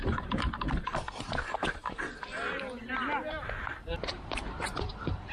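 Footsteps of a batsman on grass and an artificial pitch, close and thudding through a helmet-mounted camera, in an irregular run of knocks, with faint voices of other players in the distance.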